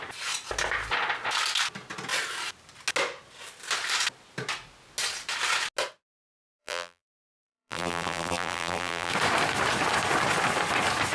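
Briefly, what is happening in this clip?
A sheet of paper being crinkled, flapped and rustled close to a studio microphone, in irregular bursts with short breaks.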